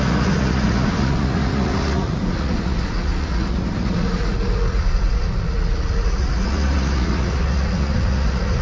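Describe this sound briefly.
Fendt 926 Vario's six-cylinder diesel engine running steadily, heard from inside the tractor cab.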